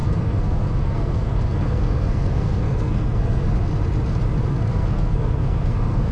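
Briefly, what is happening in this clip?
Steady in-cab drone of a Kenworth T680 semi truck cruising on the highway: the PACCAR MX-13 diesel running at an even pace, mixed with road noise, with no change throughout.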